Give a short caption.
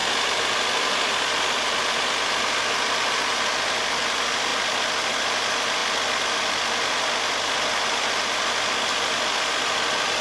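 Kubota ER470 combine harvester running close by as it works.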